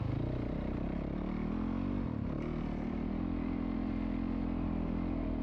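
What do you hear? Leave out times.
Dirt bike engine running under load as it is ridden along a rough track, its revs rising and falling constantly with the throttle.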